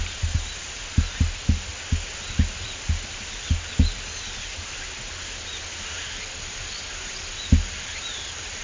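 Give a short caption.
Outdoor summer ambience.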